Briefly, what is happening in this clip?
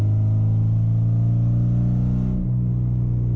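Porsche 944's four-cylinder engine under way, heard from inside the cabin.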